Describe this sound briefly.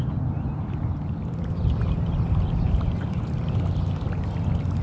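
Steady low hum of a bass boat sitting on the water.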